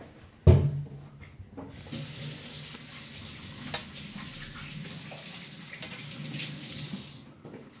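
A sharp thump about half a second in, then a kitchen tap runs water steadily for about five seconds and shuts off.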